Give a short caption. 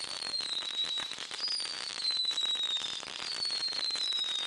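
Category 1 ground fountain firework burning: a steady loud hiss of spraying sparks, thick with fine crackling.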